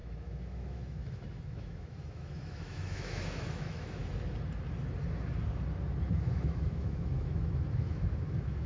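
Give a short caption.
A car's engine and road noise, a low rumble that grows gradually louder as the car pulls away from the lights and picks up speed.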